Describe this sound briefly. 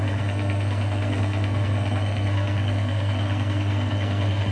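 Front-loading washing machine running mid-programme: a steady low hum with a faint, fast whirr over it.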